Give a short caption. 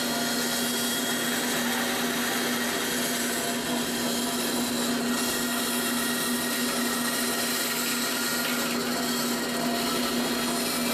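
Electric bandsaw running steadily, with a strong motor hum under the whirring, rattling noise of the blade.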